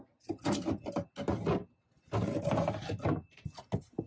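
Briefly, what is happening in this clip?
Plywood cabin floor panels being lifted and slid aside.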